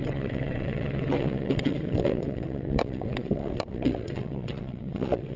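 Black plastic barrel being handled and heaved over the side of a wooden trailer: scraping and knocks against the plastic, with a heavier thump near the end as it goes in, over a steady engine idling.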